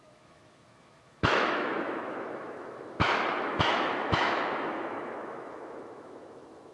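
Four gunshots: one about a second in, then three more in quick succession about a second and a half later, each followed by a long echoing decay.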